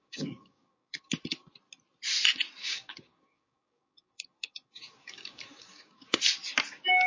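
Laptop keyboard keys clicking in short runs as a word is typed, with a couple of brief hissy rustling noises and a short steady tone near the end.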